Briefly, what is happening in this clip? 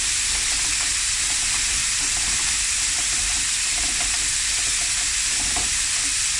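Prawns frying in coconut oil in a stainless-steel pan, a steady, even sizzle.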